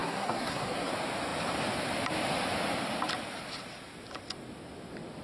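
Surf breaking and washing up a sandy beach, a rushing noise that swells and then dies back about three seconds in. A few sharp clicks sound through it.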